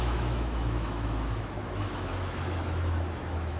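An engine running with a steady low rumble under broad noise, its note changing about a second in.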